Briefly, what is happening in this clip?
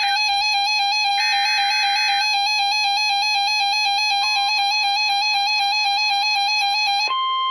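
NOAA Weather Radio receiving a Required Weekly Test: three short warbling SAME data bursts.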